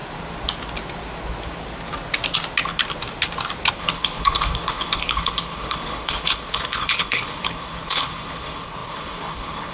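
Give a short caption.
Typing on a computer keyboard: a few scattered keystrokes.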